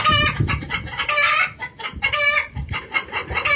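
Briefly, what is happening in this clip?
A dog making its 'chicken sound': a run of short, warbling, clucking vocal calls in quick clusters.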